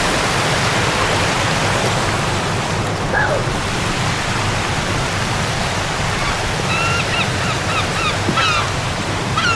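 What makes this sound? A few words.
stream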